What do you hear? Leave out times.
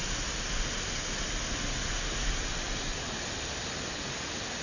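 A small mountain torrent pouring over a little waterfall into a rocky pool.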